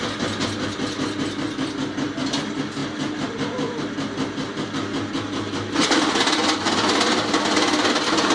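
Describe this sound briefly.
Homemade two-knife drum wood chipper driven by a 7.5 kW electric motor, chipping branches as they are fed in.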